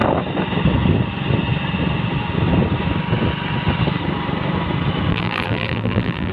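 Motorcycle engine running under way, with steady road and riding noise. A short burst of noise about five seconds in.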